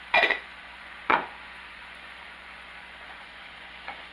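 Shaved chicken and beef frying in a skillet with a steady sizzle, broken by two sharp knocks about a second apart near the start and a lighter knock near the end: kitchen utensils striking the pan as the meat is stirred with a wooden spatula.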